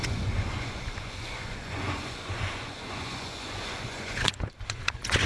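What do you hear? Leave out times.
Rushing water and wind from a surfboard riding a wave, picked up by a camera held in the surfer's mouth.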